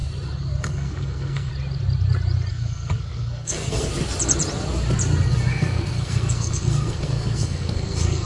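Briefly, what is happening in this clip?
Outdoor ambience: birds chirping briefly and repeatedly over a low steady rumble.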